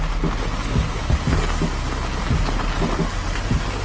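Porterhouse steak fat sizzling and crackling in a flare-up over hot coals: a steady hiss dotted with many small pops.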